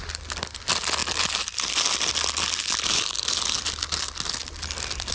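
Crinkly plastic snack wrapper of a packaged croissant crinkling as it is pulled open by hand: a dense, irregular crackle starting just under half a second in, over a steady low rumble.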